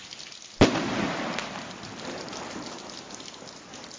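Aerial canister shell firework bursting with one loud bang about a second in, followed by a dense crackle of strobe stars that slowly fades over the next few seconds.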